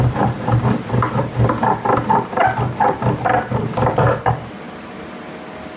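Bow drill in use: the wooden spindle grinds and squeaks in the fireboard as a stick bow is sawed back and forth, about three strokes a second, drilling to build up hot dust for an ember. The strokes grow louder, then stop suddenly about four seconds in, leaving a faint steady hum.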